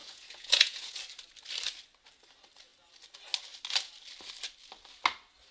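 Plastic shrink wrap being torn and crumpled off a sealed box of hockey cards. It comes in several bursts of crackling, with one sharp, louder crackle about four and a half seconds in.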